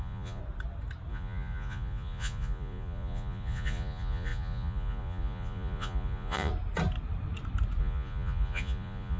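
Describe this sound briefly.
Raw eggshells cracking in the hands: a few sharp clicks.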